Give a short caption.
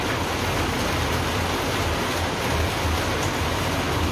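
Steady, loud rushing noise with a low, flickering rumble underneath, unchanging throughout.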